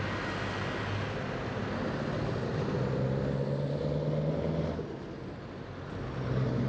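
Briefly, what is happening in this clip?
Heavy lorry diesel engines pulling away and accelerating through the gears.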